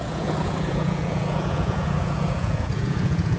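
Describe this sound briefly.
A small motorbike engine idling with a rapid, even putter.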